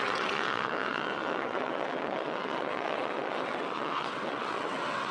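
Enduro motorcycle engines running on the race circuit, a steady drone.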